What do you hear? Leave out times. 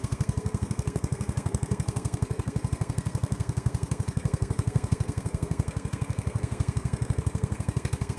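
Small riding garden tractor's engine running steadily as the tractor drives across grass, with a fast, even pulsing beat.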